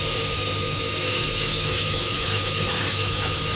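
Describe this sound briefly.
Belt grinder running with a steady motor hum.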